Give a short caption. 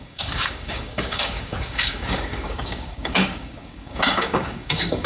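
Scattered light clicks and knocks of scrap boards and a fence jig being handled and set down on a table saw's metal top, with the saw switched off.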